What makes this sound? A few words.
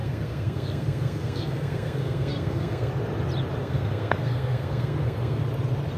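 birds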